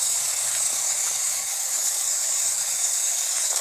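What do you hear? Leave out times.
The motor and gear mechanism of a Bandai tin toy Chevrolet police car run steadily as the toy moves, with a few faint clicks along the way.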